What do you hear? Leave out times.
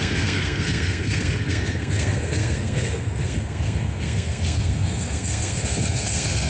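Freight train cars rolling past close by: a steady rumble of steel wheels on the rails with a high metallic hiss.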